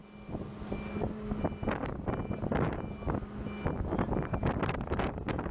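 Vehicle reversing alarm sounding short beeps under a second apart over a steady engine hum, with wind buffeting the microphone.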